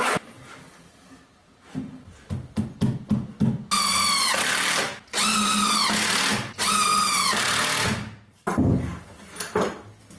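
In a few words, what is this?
power tool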